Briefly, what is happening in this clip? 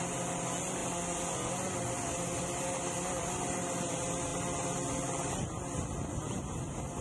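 A drone's motors and propellers running in flight, heard from the camera on board: a steady, loud multi-tone whine over a hiss.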